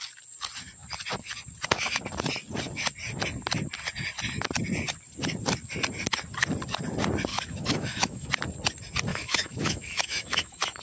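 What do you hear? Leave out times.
Footsteps walking across grass and gravel, with the rubbing and knocking of a handheld phone on its microphone.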